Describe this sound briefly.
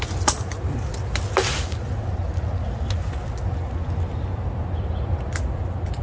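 Rope and metal carabiner hardware being handled while rigging a tether on a pole: a few light clicks.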